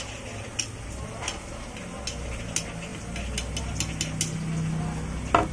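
Light clicks and taps of small tools and wires being handled on a workbench, over a low steady hum, with one sharper knock near the end.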